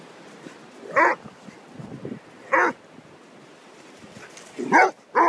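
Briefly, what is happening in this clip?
A dog barking in play: about twenty short, sharp barks, some alone and some in quick runs of two or three, over a steady background rush.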